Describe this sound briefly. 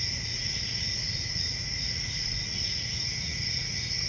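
Night-time crickets chirring steadily in a continuous high-pitched chorus.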